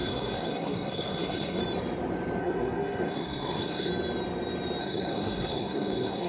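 Cabin noise of a Scania K320 articulated city bus under way: a steady running hum with a high-pitched whine that drops out for about a second midway, returns, and falls in pitch near the end.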